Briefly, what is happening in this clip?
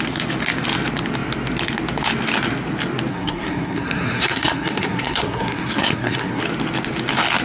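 Foil trading-card pack wrapper being torn open and crinkled by hand.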